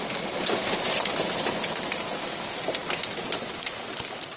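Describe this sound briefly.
Rain falling on a vehicle's windshield and roof, heard from inside the cabin: a steady hiss of rain with scattered sharp taps of single drops.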